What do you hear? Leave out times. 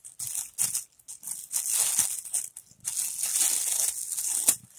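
Thin plastic shopping bag crinkling in irregular stop-start bursts as a cat mouths and rubs its face against it.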